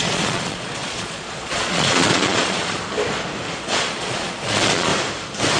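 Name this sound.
rustling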